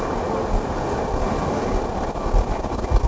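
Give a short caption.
Low, steady rumble of room background noise with a few soft low knocks.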